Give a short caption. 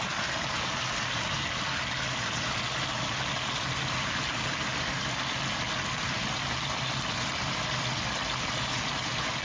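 Plov base (zirvak) cooking in the pot.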